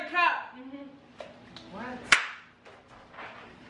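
Voices and a couple of light taps, then one loud, sharp smack a little past halfway through.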